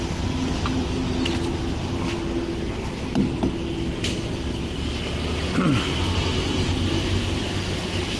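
Steady low rumble of an idling motor-vehicle engine, with a sharp click about three and a half seconds in and a brief sound falling in pitch about six seconds in.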